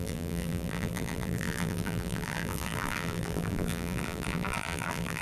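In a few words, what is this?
puzzle pieces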